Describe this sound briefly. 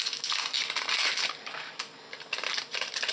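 A trading-card pack wrapper being handled and torn open, a dense run of crinkling and crackling with sharp clicks.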